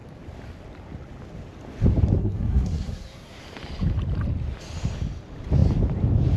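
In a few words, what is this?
wind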